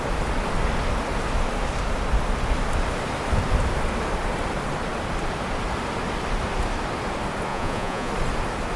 Punta Falcone, Piombino LI, Italy - Waves at Punta Falcone
Waves at Punta Falcone, one of the wildest and most beautifl places in Piombino, Tuscany.
17 March 2018